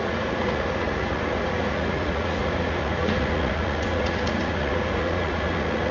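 Steady mechanical hum and hiss of background machinery or ventilation, with a faint steady tone. One light click a little over three seconds in, and a few faint ticks soon after.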